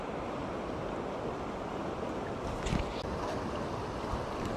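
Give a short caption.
Shallow river riffle rushing steadily over stones around the wading angler's legs, heard close to the water surface.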